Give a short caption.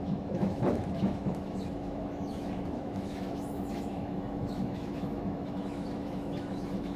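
Singapore MRT train running on the line, heard from on board.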